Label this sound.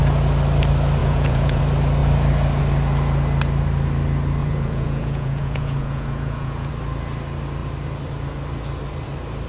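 pressure washer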